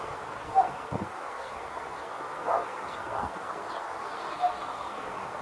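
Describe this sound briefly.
Distant Boeing 757-200 jet engines making a steady hum as the airliner lands.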